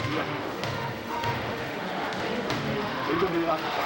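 Basketball bouncing on a gym floor during play, a few separate bounces, under steady talk and calls from spectators.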